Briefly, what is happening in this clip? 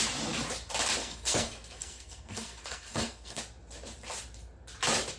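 Large cardboard case being opened: tape along the top cut and the cardboard worked loose, a rustling and scraping broken by about six sharp cardboard snaps and knocks.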